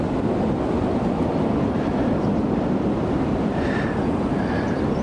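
Strong, gusty wind blowing through bare trees and buffeting the camera microphone: a loud, steady low rumble.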